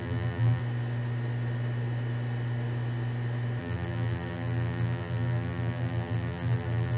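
Steady low hum over an even hiss.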